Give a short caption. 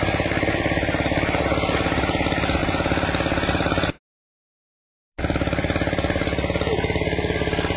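An engine running steadily at constant speed.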